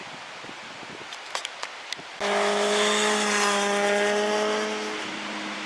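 A motor vehicle engine held at high, steady revs cuts in suddenly about two seconds in. It keeps one pitch, and its upper tones fade near the end. Before it there is wind-like rushing noise with a few clicks.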